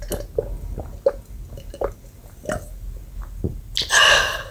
Sound effects > Human sounds and actions
Drinking potion
Drinking some water good to use for an RPG game perhaps. Made by R&B Sound Bites if you ever feel like crediting me ever for any of my sounds you use. Good to use for Indie game making or movie making. This will help me know what you like and what to work on. Get Creative!
refreshed, water